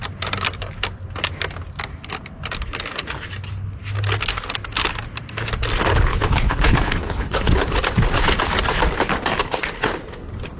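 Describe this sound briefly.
Plastic Nerf blasters and an orange Nerf magazine being handled and reloaded: many sharp plastic clicks and rattles at an uneven pace.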